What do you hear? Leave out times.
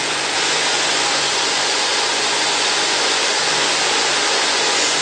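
Bosch GTS 254 table saw's 1,800 W motor running steadily, its blade tilted to 45° and cutting bevels through pieces of wood.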